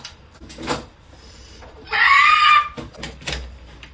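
Handling noise as an LED ring light is brought in and set up: a few light knocks and clicks, and about halfway through a squeaky scrape lasting roughly a second.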